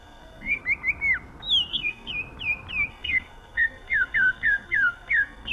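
Male cucak ijo (greater green leafbird) singing: a quick run of short, clear, down-slurred whistles, about three a second, starting about half a second in, stepping up in pitch and then down again, and ending on a sharp rising note.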